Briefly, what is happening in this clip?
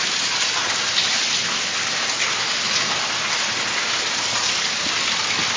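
Steady patter of falling water: an even hiss with faint ticks of drops, the sound of rain.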